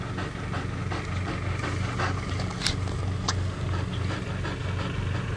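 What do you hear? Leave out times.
A boxer–beagle mix dog panting, over a steady low hum, with a couple of sharp clicks.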